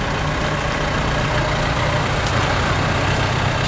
Sound effects > Human sounds and actions
MALLORCA TOWN 04
Recorded around a mixed-use neighbourhood of Palma in the early evening. 4 lanes of traffic including busses driving by, the banging of flower market being dismantled can be heard sometimes. People talking etc. Recorded with a Zoom H6, compressed slightly